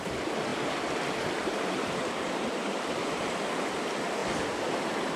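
Fast, shallow river current rushing and riffling over a rocky bed: a steady, even wash of moving water.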